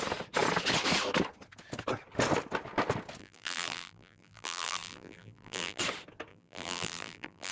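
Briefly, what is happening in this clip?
Handheld electric drill-driver run in many short bursts.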